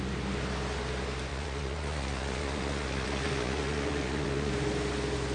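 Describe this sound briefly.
Steady low engine drone of a large patrol ship underway across open water.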